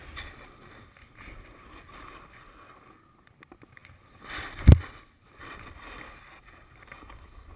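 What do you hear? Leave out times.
Skis swishing and scraping through soft spring snow, the hiss swelling and fading with each turn.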